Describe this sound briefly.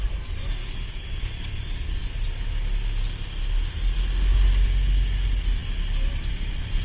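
Heavy-duty tow truck's diesel engine and road noise heard inside the cab while driving, a deep steady rumble that swells and eases a few times with the throttle.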